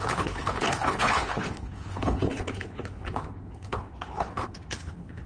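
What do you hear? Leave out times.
Plastic toy packaging and Hot Wheels track pieces handled during an unboxing.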